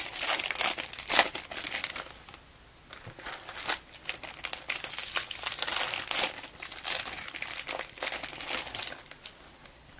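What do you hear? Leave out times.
Foil trading-card pack wrappers crinkling in the hands as packs are handled and opened, in quick irregular crackles.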